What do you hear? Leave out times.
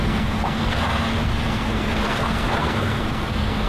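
Small Baltic Sea waves washing onto a sandy shore, with wind rumbling on the microphone.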